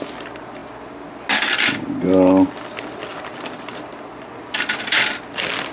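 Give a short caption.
Plastic model-kit sprues being handled in a clear plastic bag.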